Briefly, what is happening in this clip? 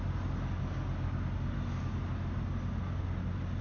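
A large truck's engine idling steadily throughout.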